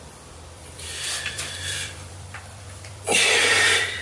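A man breathing out hard while holding flexed poses: a softer breath about a second in, then a louder, sharper exhale about three seconds in that lasts under a second.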